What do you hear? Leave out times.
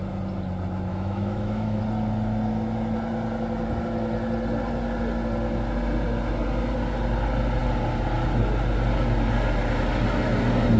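Truck engines running close by with a steady hum that grows louder.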